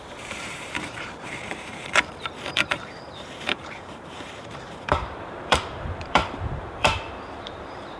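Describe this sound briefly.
Axe chopping a wooden rafter held upright on a chopping block.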